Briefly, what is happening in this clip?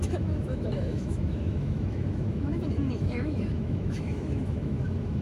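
Steady, loud low rumble of jet engines and rushing air, heard inside an airliner cabin.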